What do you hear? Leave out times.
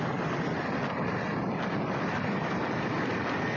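Steady road noise of a motorbike ride: wind rushing over the phone's microphone with the engine running beneath, even throughout.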